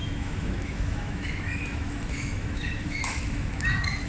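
Badminton hall sounds: scattered short high squeaks of court shoes on the sports floor and a few sharp racket-on-shuttlecock hits, two of them in the last second and a half, over a steady low rumble of the large hall.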